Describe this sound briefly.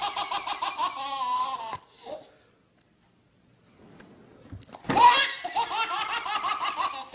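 A baby laughing hard.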